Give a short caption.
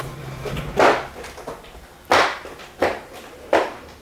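Cat's claws raking a corrugated cardboard scratcher.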